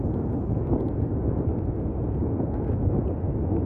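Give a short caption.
Steady road noise inside a moving car's cabin: engine and tyres running at a constant speed.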